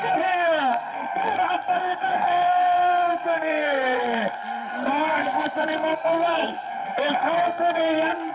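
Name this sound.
commentator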